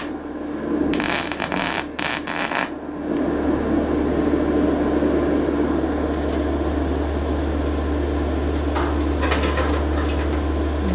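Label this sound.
welder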